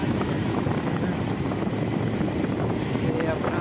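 Bajaj Pulsar 220's single-cylinder engine running steadily while the motorcycle cruises at about 50 km/h, mixed with steady wind rush on the phone microphone.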